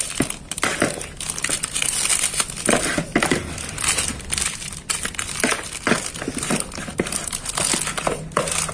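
Thin plastic bag crinkling as a spoon scrapes doughy ground-pellet bait mix from a plastic bowl into it, with many irregular small clicks and scrapes. This is the bag being filled before the bait is squeezed and boiled.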